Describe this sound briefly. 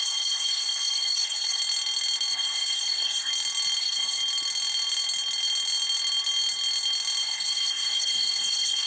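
Fire alarm bell ringing continuously and loudly with a steady, unbroken metallic tone, signalling a fire alarm activation. The bell is the one the uploader takes for a Potter PBA-1206.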